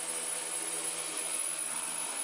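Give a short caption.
Electric ALZRC Devil 420 RC helicopter flying inverted close to the ground: a loud, steady whine of motor, gears and spinning rotor blades, holding one pitch throughout.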